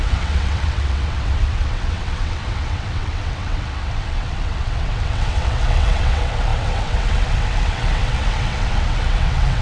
all the mornings of the ... - aug 26 2013 monday 07:18
Maribor, Slovenia